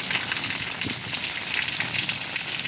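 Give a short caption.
Heavy rain falling steadily, a dense even hiss of drops.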